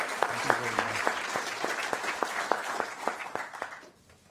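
Audience applauding, many hands clapping together. The clapping thins out and dies away about four seconds in.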